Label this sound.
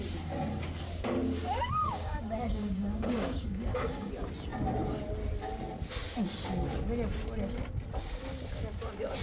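speech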